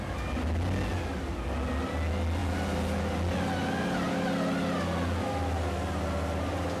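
Engine of an underground mining vehicle running steadily as it drives through a mine tunnel, with a deep hum throughout and a wavering higher whine near the middle.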